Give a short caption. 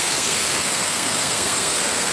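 Dry ice blaster firing continuously through a flat nozzle: a loud, steady hiss of compressed air and dry ice pellets.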